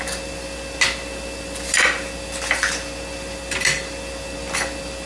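Metal kitchen tongs clicking lightly, with a faint metallic ring, as they pick up egg rolls from a wire cooling rack: about six short clicks roughly a second apart, over a faint steady hum.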